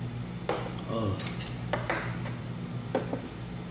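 Tableware clinking: a drinking bowl set down on the table and metal chopsticks tapping a plate, three sharp clicks, each with a short ring, over a steady low hum.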